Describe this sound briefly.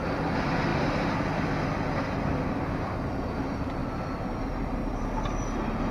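Heavy truck's diesel engine running at low speed as the truck drives slowly along a rough track, heard from inside the cab as a steady rumble.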